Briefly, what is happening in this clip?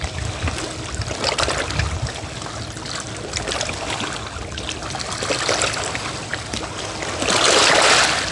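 Small waves lapping and washing against shoreline rocks.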